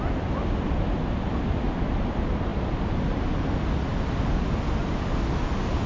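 Steady roar of Niagara Falls' falling water and the churning river below.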